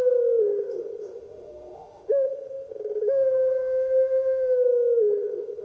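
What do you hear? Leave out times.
Puter pelung, a long-cooing breed of Barbary dove, giving its drawn-out coo.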